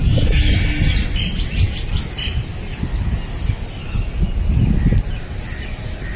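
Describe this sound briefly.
Outdoor ambience with a low, uneven rumble of wind on the microphone and a steady high-pitched drone.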